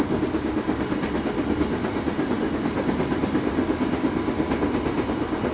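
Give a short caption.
KRL Commuterline electric commuter train running along the track, heard from inside the car: a steady, unbroken rumble of wheels on rail and car-body noise.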